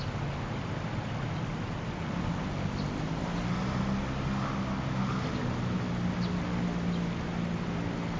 Liuchuan, Taichung City - In the middle of the river
Stream sound, Traffic Sound
Zoom H2n MS+XY
Taichung City, Taiwan, 6 September 2016